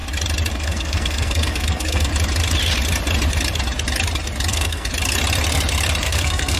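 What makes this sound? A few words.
aircraft engine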